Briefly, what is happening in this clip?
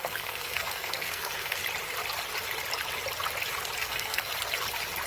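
Mountain stream running steadily with a fine trickling, its water flowing through an opening in partly melted ice.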